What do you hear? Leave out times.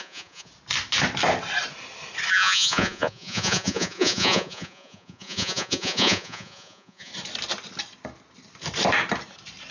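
Kitchen food-prep handling noises.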